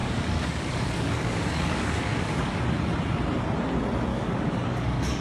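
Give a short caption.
Steady low rumbling background noise.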